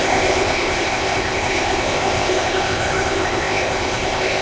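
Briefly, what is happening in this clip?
Four-sided planer (wood moulder) running steadily: a loud, even machine noise with a constant hum.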